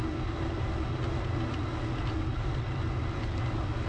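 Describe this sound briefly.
Street traffic heard from a moving bicycle: a steady low rumble of road and wind noise with motor vehicles around.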